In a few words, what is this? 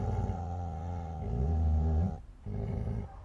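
dog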